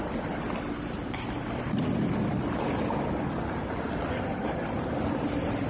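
Hockey skates scraping and carving on the ice in a large, echoing arena, a steady rushing hiss. A sharp knock about one and a half seconds in rings out through the rink, followed by a lighter knock about a second later.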